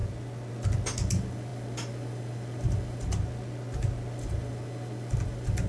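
Computer keyboard being typed on, single keystrokes clicking at an uneven, unhurried pace as a short phrase is typed, over a steady low hum.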